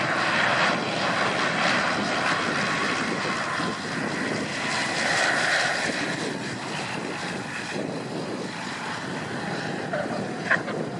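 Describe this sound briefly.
Antonov An-2's nine-cylinder radial engine and propeller as the biplane flies in low and lands, its sound swelling and falling with several loud peaks.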